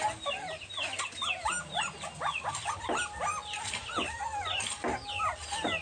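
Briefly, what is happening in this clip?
Chickens clucking, with many short calls overlapping throughout. Several sharp knocks cut in.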